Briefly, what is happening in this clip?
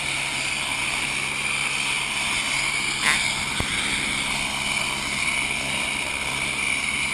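Helicopter idling on its pad with the rotor turning: a steady high whine over the engine and rotor noise.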